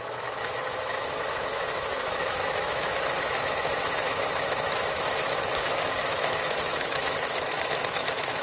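Old film projector running: a sharp click as it starts, then a steady, fast mechanical clatter.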